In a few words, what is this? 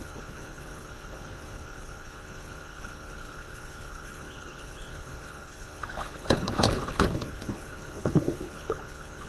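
boat handling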